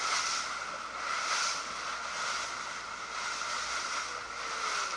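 Boat under way at sea: a steady hum with water rushing along the hull and wind on the microphone, a hiss of spray surging about once a second.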